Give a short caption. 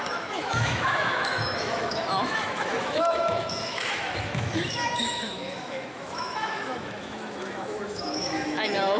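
Basketball game in a gym: the ball bouncing on the hardwood court amid the knocks of play, with players and spectators calling out and chattering throughout, echoing in the hall.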